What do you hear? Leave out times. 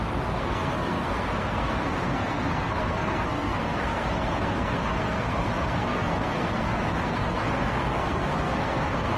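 Steady noise inside a moving cable car gondola, a low rumble and hiss of the cabin running along its cable.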